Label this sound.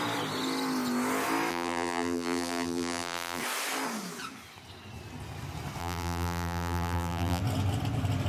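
race car engine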